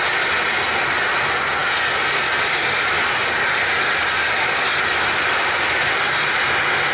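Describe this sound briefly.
Boeing 747 freighter's four jet engines at takeoff thrust during the takeoff roll and climb-out: a loud, steady roar with a faint high whine running through it.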